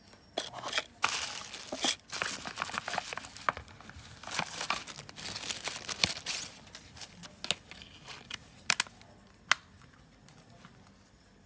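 Thin CPE plastic bag crinkling and rustling as it is handled and pulled open, followed by a few sharp clicks as the handling ends.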